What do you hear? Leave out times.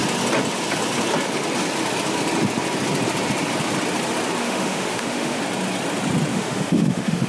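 A Toyota Tacoma pickup's engine running, left idling to warm up, under a steady haze of outdoor noise.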